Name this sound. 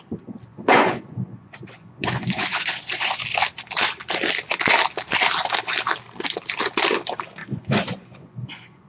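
plastic wrapper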